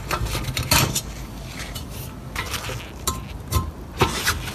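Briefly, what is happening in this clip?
Scattered metallic clicks, clinks and knocks from a rusty pressed-steel Tri-ang toy truck being taken apart by hand, with a screwdriver working its bent sheet-metal tabs.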